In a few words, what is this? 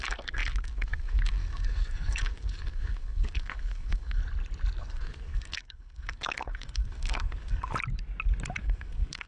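water splashing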